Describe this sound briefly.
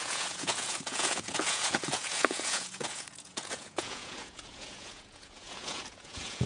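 Plastic wrappers of bagged squishy toys crinkling and rustling as hands dig through a cardboard box, with many small crackles.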